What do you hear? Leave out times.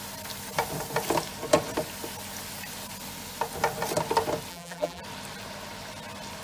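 Potato chips deep-frying in hot oil in a deep fryer: a steady sizzle.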